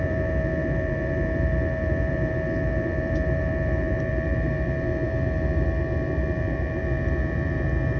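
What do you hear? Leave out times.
Jet airliner cabin noise during the climb after takeoff: the turbofan engines' steady low rumble with a steady whine over it.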